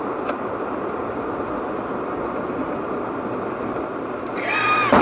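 Steady road and cabin noise of a car driving, picked up by a dashcam. Near the end a voice rises, followed by a loud sudden burst of noise as another car cuts close in front.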